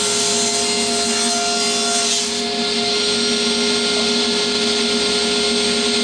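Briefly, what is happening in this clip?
Table saw switched on and running up to speed, its blade cutting through small wooden end blocks on a crosscut sled several times.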